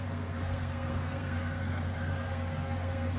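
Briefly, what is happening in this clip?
Caterpillar 320 hydraulic excavator's diesel engine running steadily while the machine digs: a low, even hum with a fainter high whine above it.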